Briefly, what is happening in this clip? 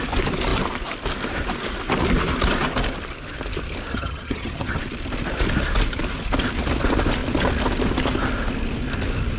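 Mountain bike riding down a dirt trail: knobby tyres rolling over the ground and the bike rattling and knocking over bumps.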